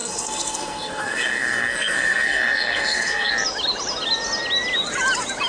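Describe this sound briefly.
A chorus of birds calling.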